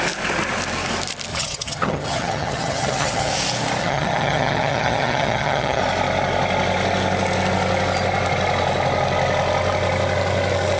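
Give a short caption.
Pickup truck engine idling steadily.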